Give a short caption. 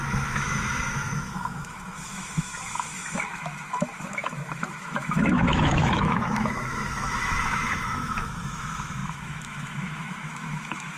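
Scuba diver breathing through a regulator underwater.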